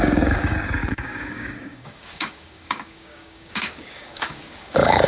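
A big cat's deep roar from the trend audio, dying away over about two seconds. A few faint clicks follow, and near the end comes one short, higher little roar.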